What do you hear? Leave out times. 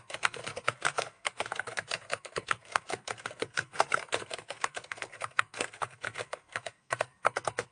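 Rapid typing on a computer keyboard: a quick, uneven stream of key clicks.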